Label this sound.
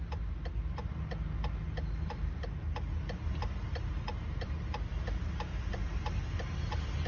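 ticking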